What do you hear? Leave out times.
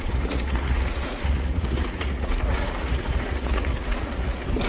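Specialized Stumpjumper mountain bike riding a dirt trail: wind buffeting the microphone over the rumble of the tyres, with scattered clicks and knocks from the bike rattling over the ground.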